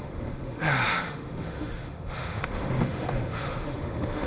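Longboard wheels rolling over pavement with a steady low rumble, and the rider breathing hard from pushing, with heavy exhales about every second and a quarter.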